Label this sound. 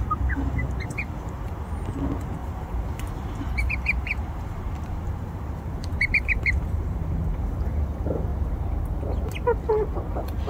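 chicken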